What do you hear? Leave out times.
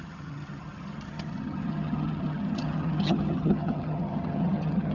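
A hand sloshing through water in a bait bucket to catch live baitfish, with small splashes and taps.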